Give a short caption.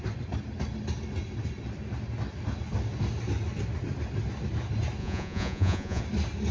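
Tank cars of a crude oil unit train rolling past, their steel wheels clicking steadily over the rail joints above a low rumble.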